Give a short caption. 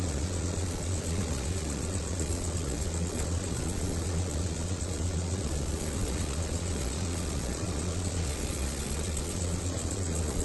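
Helicopter in steady forward flight, heard from inside its doors-off cabin: the rotor and engine make an unchanging drone with several steady tones, mixed with the rush of wind through the open doors.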